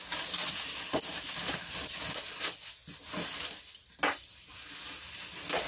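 Hands working potting soil into plastic seed-starting trays: soft rustling broken by scattered light taps and crinkles.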